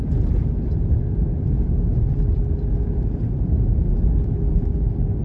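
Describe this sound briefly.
Steady low rumble of a semi-truck's engine and tyre noise heard inside the cab while cruising on the highway, with a faint steady whine underneath.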